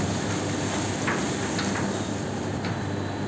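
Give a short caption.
Sugar mill cane-unloading machinery running with a steady mechanical hum and clatter while a tipped truckload of sugarcane is emptied. Sharp knocks stand out now and then.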